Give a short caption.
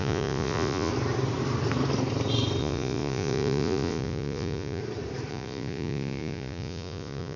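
A motorcycle engine running in the street below.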